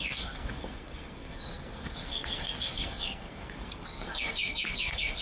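A small songbird singing: brief high whistled notes, then a quick run of about six repeated notes about four seconds in.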